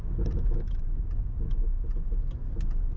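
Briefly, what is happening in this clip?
Car driving through city streets: a steady low rumble of road and tyre noise.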